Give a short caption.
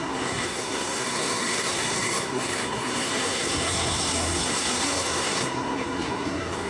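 Turning tools cutting a spinning locust blank on a wood lathe, over the low hum of the running lathe.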